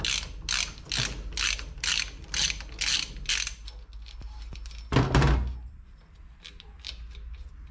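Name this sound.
ratchet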